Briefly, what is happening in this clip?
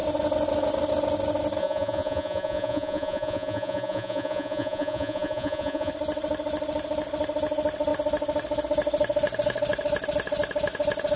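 A Mini's engine running with a steady whine over rapid, even firing pulses.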